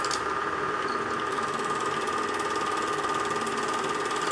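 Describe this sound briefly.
Cabin 8mm film projector running.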